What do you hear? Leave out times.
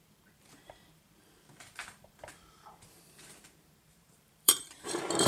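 A metal spoon clinking against a metal muffin tin and a bowl while barbecue sauce is spooned over meatloaves.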